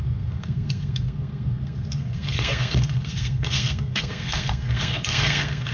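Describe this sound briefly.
Scattered clicks, scrapes and small knocks of hand tools being handled: a steel C-clamp screwed around a small plastic XT90 connector, and a soldering gun and solder spool picked up and set down. A steady low hum runs underneath.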